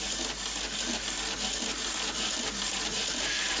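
HP Photosmart C4485 inkjet all-in-one printing: the print-head carriage shuttles across the page with a steady patter of fine, rapid clicks.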